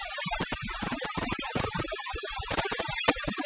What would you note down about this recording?
India, Maharashtra, Mumbai, Mahalaxmi Dhobi Ghat, Rub, laundry